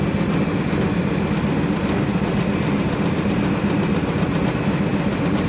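Maytag MDE5605AES condenser tumble dryer running empty, its motor turning the drum with a steady low hum.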